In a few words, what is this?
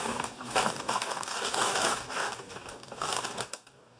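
cookie wrapper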